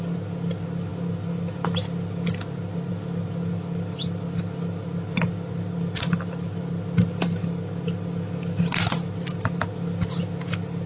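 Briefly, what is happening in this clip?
Scattered light clicks and taps, about a dozen.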